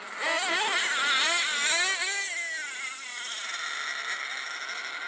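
High-revving nitro engine of a radio-controlled off-road racing truck, getting louder about half a second in, its pitch wavering quickly up and down with the throttle, then holding a steadier high note from about three seconds in.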